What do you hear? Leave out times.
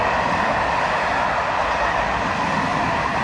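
Freight train of covered wagons rolling past. The sound builds as the locomotive approaches.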